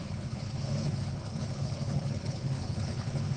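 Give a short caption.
Twin-turbo V8 drag-racing Mustang idling loudly and steadily.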